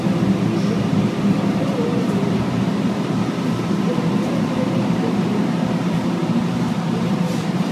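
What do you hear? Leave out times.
Cremation furnace machinery running with a loud, steady drone made of several low hums, with faint voices over it.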